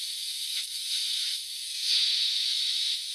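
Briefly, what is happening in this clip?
Shrill, hissing receiver noise from a regenerative receiver, played at ear-piercing volume through a small loudspeaker driven by an 8002A audio amplifier chip.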